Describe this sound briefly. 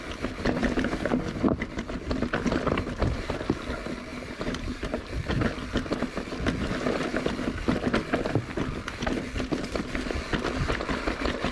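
Wind buffeting the microphone during a ride.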